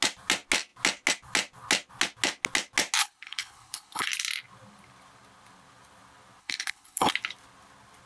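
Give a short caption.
Mallet blows on a punching tool driven into a leather strap on a work board.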